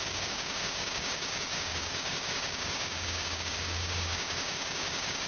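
Steady hiss from the recording with no speech, and a faint low hum that comes and goes twice.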